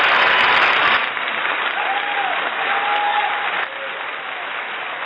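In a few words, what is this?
applause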